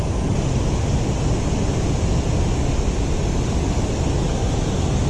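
Steady rush of water pouring over a rock-ledge spillway waterfall.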